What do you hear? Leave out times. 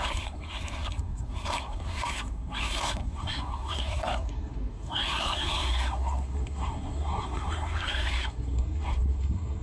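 Axial SCX24 Bronco micro RC crawler's small electric motor and gear drive whining, rising and falling with the throttle as it crawls slowly over rocks. The tyres and chassis give scattered clicks and knocks on the stone.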